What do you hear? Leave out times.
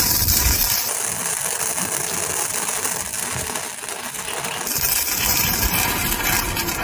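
A chain of matchsticks flaring one after another as the flame runs along the line, giving a steady fizzing hiss with a few small crackles.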